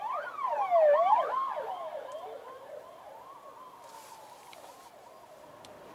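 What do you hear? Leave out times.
Emergency vehicle siren heard from inside a car: a short steady tone.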